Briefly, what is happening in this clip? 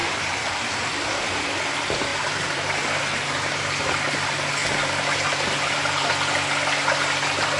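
Water running and splashing steadily into koi holding tanks, over a steady low hum of pumps.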